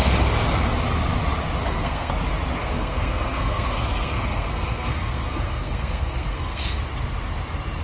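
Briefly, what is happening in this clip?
Diesel locomotive engines running loudly at close range.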